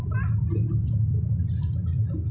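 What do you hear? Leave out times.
Airliner cabin noise as the aircraft rolls along the runway: a loud, steady low rumble of engines and wheels.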